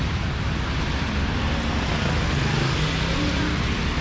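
Steady low rumble of city street traffic heard from a moving, open-sided electric bike cab, with engines of motorcycles and cars running close alongside.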